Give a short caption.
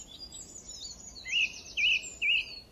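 Rainbow lorikeets chattering: bouts of shrill, rapid screeches and buzzy trills.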